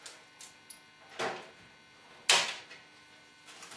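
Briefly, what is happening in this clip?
Oven door knocking and rattling as a dog paws it open and steps onto the lowered door.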